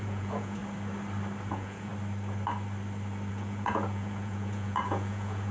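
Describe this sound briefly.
Arctic front-loading washing machine on a cottons 60° cycle, its drum turning a wet load with a steady motor hum and irregular clicks and knocks as the laundry drops.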